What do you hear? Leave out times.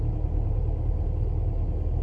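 Community bus heard from inside the cabin while under way: a steady low rumble of engine and road noise.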